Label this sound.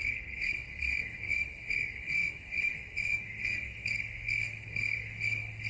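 insects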